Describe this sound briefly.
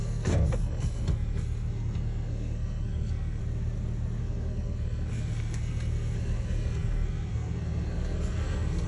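Volvo truck's diesel engine idling steadily, heard inside the cab as a low hum.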